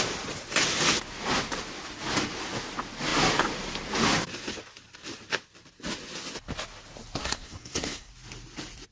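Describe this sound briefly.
Bamboo leaves and dry twigs rustling and crackling as someone pushes through a dense bamboo thicket.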